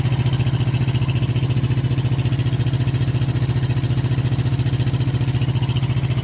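Kubota two-cylinder diesel engine driving a 7.5 kW generator, running steadily at operating speed with an even, rapid beat; the generator is putting out 230 V with no load on it.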